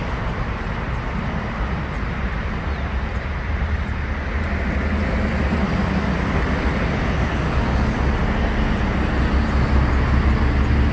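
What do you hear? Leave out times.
Steady road traffic noise.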